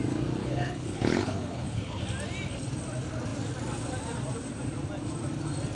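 Busy market-street background: a steady low engine rumble with scattered voices of people talking nearby.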